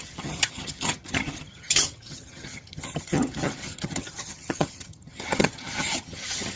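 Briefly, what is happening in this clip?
Cardboard shipping cartons being handled and opened: packing tape tearing, cardboard scraping and rustling, and irregular knocks as boxes are set down.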